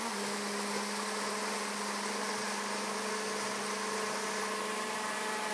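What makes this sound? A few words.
saxophone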